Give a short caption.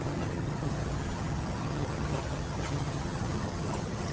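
Road traffic in a jam: the engines of queued cars and a lorry idling and creeping forward, a steady low rumble.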